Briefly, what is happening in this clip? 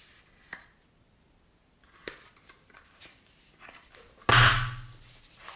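Apple Pencil box being unpacked by hand: paper and cardboard packaging torn open, crinkled and set down.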